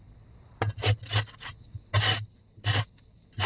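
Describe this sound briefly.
Steel shovel blade scraping and chopping turf and soil off a concrete edge.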